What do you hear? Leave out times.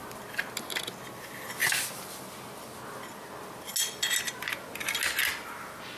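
Karambit knives and their hard plastic Kydex sheaths being handled.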